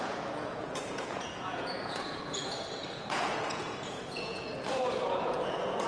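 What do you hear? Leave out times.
A badminton doubles rally in a large indoor hall: sharp, irregular hits of rackets on the shuttlecock and short high squeaks of sports shoes on the court mat, all echoing in the room.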